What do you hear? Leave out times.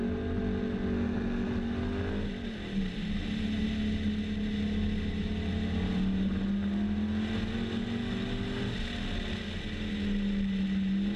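Sunbeam Tiger race car's Ford V8 engine at racing revs, heard from inside the open car. The revs drop and climb back up several times as it is driven hard around the circuit.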